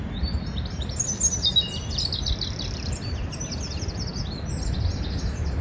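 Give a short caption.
Several songbirds singing at once, a busy chorus of short chirps and trills, over a steady low rumble.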